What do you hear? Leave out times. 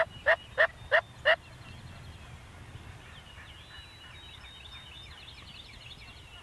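Wild turkeys calling.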